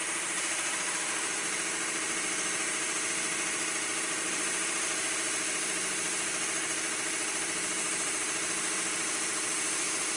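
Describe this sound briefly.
Automatic curtain blind-stitching sewing table with a MAIER sewing head running at a constant speed, sewing a blind-stitch hem along curtain fabric; an even, unchanging machine noise with a steady tone in it.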